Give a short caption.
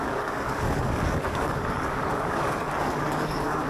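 Electric mountain bike riding over a gravel road: a steady rumble of tyres on gravel mixed with wind buffeting the microphone.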